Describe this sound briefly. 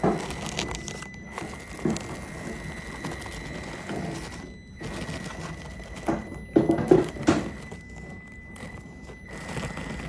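Traxxas TRX-4M 1/18 micro crawler with low-speed crawler gears climbing rock: its electric motor and gearing give a steady high whine that stops briefly a few times, under the crunch and scrape of the tyres on gritty rock.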